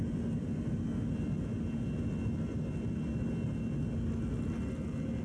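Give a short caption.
Airbus A320-214's CFM56 jet engines running at low taxi thrust, heard inside the cabin over the wing: a loud, steady low drone with a faint whine above it that does not change.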